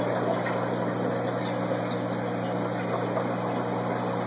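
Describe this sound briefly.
Aquarium pump running: a steady hum with a few fixed tones over even water noise.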